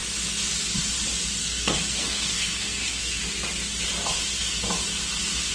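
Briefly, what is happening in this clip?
Sausages sizzling steadily in a frying pan, with a handful of light taps as a utensil knocks against the pan while they are turned.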